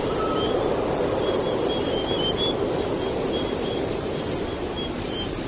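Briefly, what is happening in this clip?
Night insect chorus.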